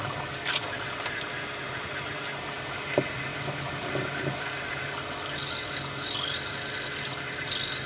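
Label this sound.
faucet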